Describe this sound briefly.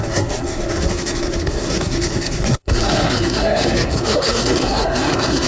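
Continuous scratchy sketching sounds, like a pencil rubbing and scribbling across paper.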